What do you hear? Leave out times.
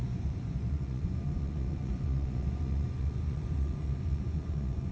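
Steady rumble of engines and airflow heard inside a passenger airplane's cabin on its descent to land.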